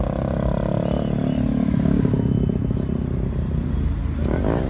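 Car engines running with a steady low rumble; one engine note slides down over the first couple of seconds, and another note briefly rises and falls near the end.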